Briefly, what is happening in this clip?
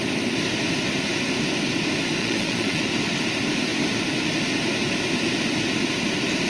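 Whitewater of the Brooks River rushing over and below Brooks Falls, a steady unbroken noise.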